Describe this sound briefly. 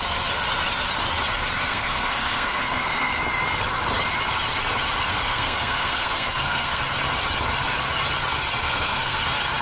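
Small electric RC car's motor and gearbox whining steadily while it drives, heard from a camera mounted on the car.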